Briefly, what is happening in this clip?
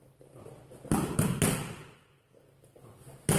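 Boxing-glove punches landing on focus mitts in quick combinations of three or four sharp slaps, each echoing in a large hall.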